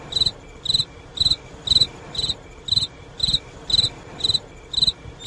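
Crickets chirping steadily, about two high chirps a second. A short loud hit cuts in near the end.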